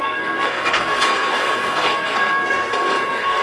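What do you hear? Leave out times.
Freight train of open-top hopper cars rolling past, wheels running on the rails, with a steady high ringing of several held tones over the rumble.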